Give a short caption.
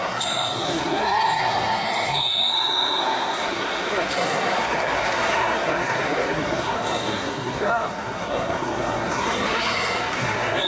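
Indoor volleyball game in a large gym: players' voices calling and chattering, with thuds of the ball being hit and bounced, echoing off the hall.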